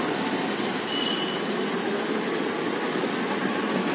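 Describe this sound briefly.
Electric bicycle being ridden and picking up speed to about 20 km/h, heard as a steady low rushing noise of riding.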